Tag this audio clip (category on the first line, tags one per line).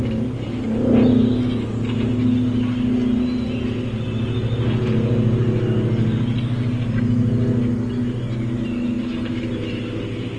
Soundscapes > Nature
sound-installation
soundscape
natural-soundscape
data-to-sound